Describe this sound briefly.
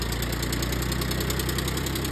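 Farmtrac Champion tractor's diesel engine running under load while hauling an empty trolley up a sandy slope, its speed rising and falling several times.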